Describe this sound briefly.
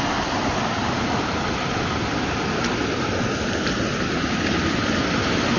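Rain-swollen, muddy creek rushing steadily over small weirs.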